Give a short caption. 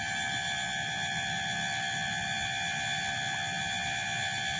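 Chorus of night insects in a rice paddy: a steady, unbroken high-pitched drone made of many tones at once, holding the same level throughout.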